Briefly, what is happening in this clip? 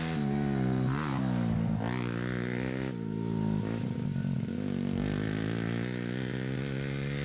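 Honda Grand motorcycle engine in 125 cc spec, a small single-cylinder four-stroke, revving hard as the bike rides off along a dirt track. Its pitch climbs and drops several times.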